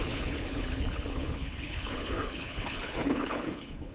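Wind buffeting the camera microphone while a mountain bike rolls down a dirt trail, its tyres running over the dirt; the noise eases off a little near the end.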